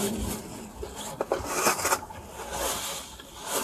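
Paper napkin rustling and rubbing in several short scratchy bursts as hands are wiped after eating, with a little chewing near the start.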